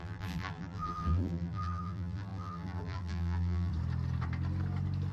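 Reversing alarm on a self-loading concrete mixer beeping three times at one steady pitch, over the machine's engine running steadily.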